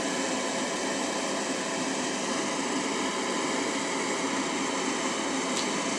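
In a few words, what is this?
fan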